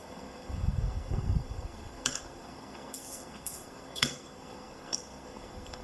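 Metal spoon and fork clinking and scraping against a white ceramic plate during a meal: about six sharp, short clinks spread over several seconds. A low muffled rumble about half a second in.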